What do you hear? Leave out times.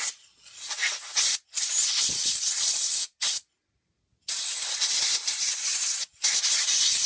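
Compressed-air blow gun blasting air through a small lawnmower carburettor to blow it clean.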